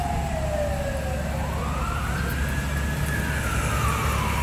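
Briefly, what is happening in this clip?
Emergency vehicle siren in a slow wail.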